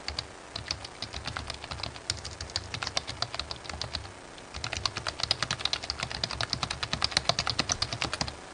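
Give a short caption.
Typing on a computer keyboard.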